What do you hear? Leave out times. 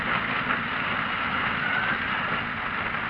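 Steady rushing of wind and road noise from riding in a moving vehicle, with a low engine and tyre rumble underneath.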